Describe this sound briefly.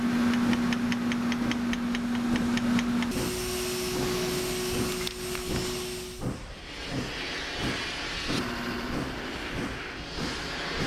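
Steady hissing noise over a low, even motor hum.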